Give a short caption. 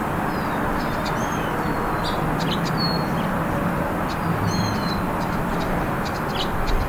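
Lesser goldfinch singing.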